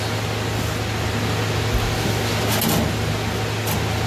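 Large ultrasonic cleaner running with a steady low hum and an even hiss from its tank of heated cleaning solution. A short rustle comes near the end.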